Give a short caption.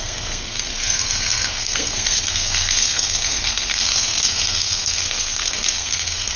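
Oil sizzling and bubbling around egg-filled Mughlai parathas shallow-frying in a pan.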